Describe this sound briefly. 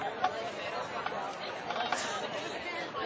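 Crowd of spectators chattering: many overlapping conversations at a steady level.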